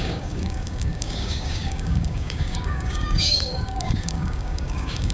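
Wind buffeting an outdoor phone microphone, a steady low noise, with faint distant voices behind it.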